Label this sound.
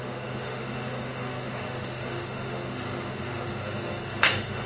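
hum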